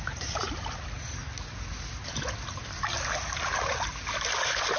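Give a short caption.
Water sloshing and splashing in irregular bursts.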